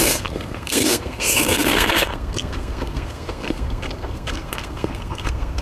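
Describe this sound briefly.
People eating noodles and fresh kimchi: several long, noisy slurps of noodles, with chewing, crunching and small clicks between them.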